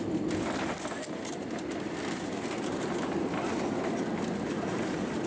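Jet airliner cabin noise: a loud, steady rumble of engines and airflow around the plane as it comes in to land.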